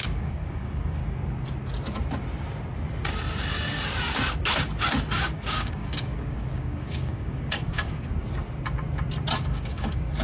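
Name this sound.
cordless drill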